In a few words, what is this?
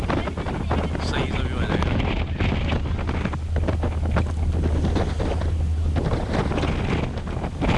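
wind noise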